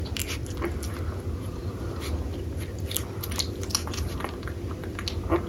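Newborn Labrador puppy suckling at its mother's teat: faint, irregular wet smacking clicks over a low steady hum.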